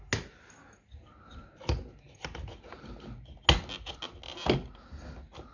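Sharp plastic clicks and knocks, about five spread across a few seconds with the loudest about two-thirds through, from hands handling the plastic rear-seat backrest frame of a BMW X3 (E83) and working a cable free from a plastic clip.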